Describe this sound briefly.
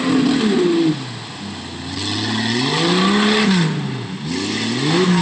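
Jeep engine revving up and down again and again as it drives through a mudhole, over the hiss of tyres churning mud and water.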